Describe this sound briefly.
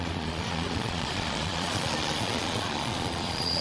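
Freight train's wagons rolling past on the near track, a steady loud rumble of steel wheels on rail.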